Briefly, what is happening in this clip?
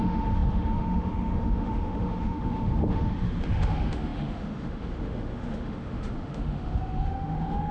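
Electric scooter's motor whining at a steady pitch while riding, over low rumble from tyres on concrete and wind on the microphone.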